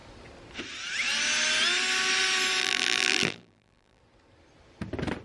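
Cordless drill working on a plastic electrical box: a click, then the motor whines up in pitch and runs steadily for about two and a half seconds before stopping. A short second burst of the drill comes near the end.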